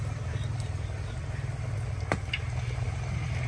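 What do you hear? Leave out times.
Battered fish pieces sizzling and crackling as they fry in hot mustard oil in a karahi.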